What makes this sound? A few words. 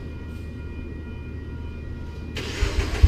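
car engine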